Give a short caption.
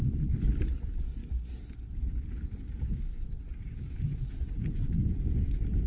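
Mountain bike riding forest singletrack.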